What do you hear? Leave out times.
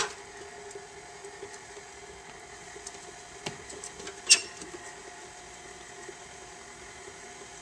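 KitchenAid stand mixer running at low speed, creaming sugars and cream cheese.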